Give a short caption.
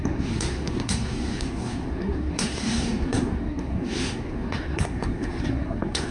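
Poblano peppers roasting directly over a gas burner flame, their skins crackling with irregular sharp pops as they blister and char, over a steady low hum.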